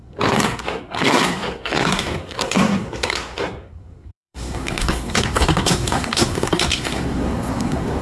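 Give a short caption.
Slime being squeezed, pressed and pulled by hand, with sticky pops and crackles coming in short clusters.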